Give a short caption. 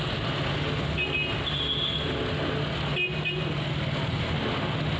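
Steady street traffic with a low engine hum, and several brief vehicle horn toots now and then.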